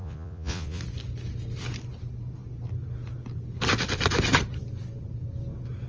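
Fabric of a cat tunnel rustling as a hand presses and pats it, in a few short bursts, the loudest about three and a half seconds in. A steady low hum runs underneath.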